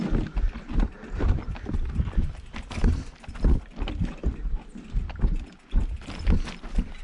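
Mountain bike jolting over a rocky trail: irregular knocks and deep thuds as the tyres and frame strike rocks, roughly one or two a second, with lighter rattling between.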